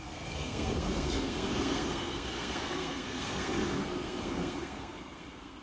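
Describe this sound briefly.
Stainless-steel double-deck electric train passing the platform at speed.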